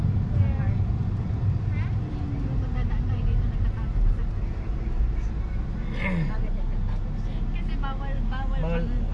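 Steady low rumble of a vehicle's engine and tyres heard from inside the cabin while driving on a paved road.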